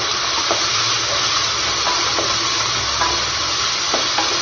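Chopped onion, carrot, beans and green chilli sizzling in hot oil in an aluminium pot, stirred and scraped with a wooden spatula. The frying makes a steady high hiss.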